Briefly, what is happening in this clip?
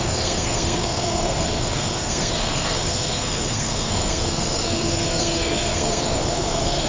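A steady high-pitched whine over a quiet even hiss, with a few faint soft rustles.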